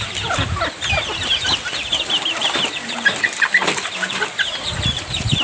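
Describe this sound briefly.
Chickens clucking and chirping, a busy run of short, high, falling chirps, with a few low thuds mixed in.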